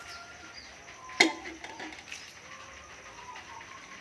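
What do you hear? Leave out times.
Scattered light knocks and clatters of a toddler's toy cooking pots and utensils.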